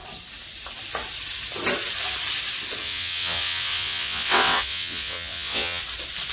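Butter sizzling on the hot plates of an open electric sandwich maker: a steady hiss that builds over the first couple of seconds, with a few light clicks of a steel spoon.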